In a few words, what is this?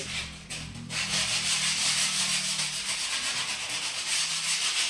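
carpentry work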